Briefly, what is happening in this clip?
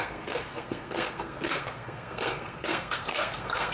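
Close-up eating sounds of a person eating instant ramen noodles: wet chewing and many short mouth clicks, with light chopstick taps.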